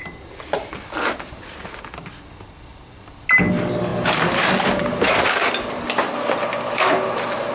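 Sharp Carousel microwave oven keypad beeping as the time is entered, then a beep about three seconds in as the oven starts and begins a steady hum. Sharp snaps and crackles sound over the hum as the CD inside arcs.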